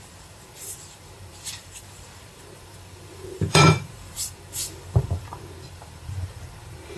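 A hard kitchen utensil clinks once against glass about three and a half seconds in, ringing briefly, as the spatula is put aside while mixing flour in a glass bowl. A few softer knocks follow, one a little later and two near the end.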